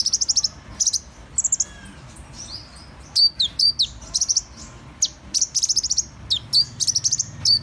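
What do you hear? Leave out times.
Van Hasselt's sunbird (Leptocoma brasiliana) singing.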